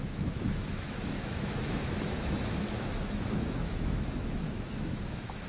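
Wind buffeting the microphone in a steady low rumble, over the hiss of surf breaking against rocks.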